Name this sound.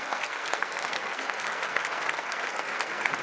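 audience applause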